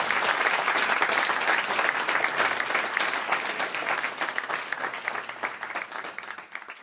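Audience applauding, a dense patter of many hands clapping that thins and fades away over the last few seconds before cutting off.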